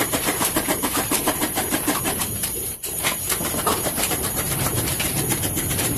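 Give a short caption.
Fabric scissors cutting through knit fabric.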